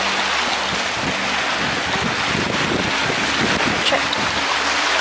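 Wind blowing over the microphone, with small waves lapping on a lakeshore; a gust buffets the microphone about halfway through.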